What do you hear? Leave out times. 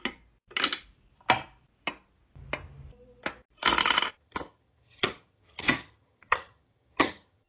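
Makeup products being set one by one into the compartments of a clear acrylic makeup organizer: about a dozen sharp plastic clicks and clacks.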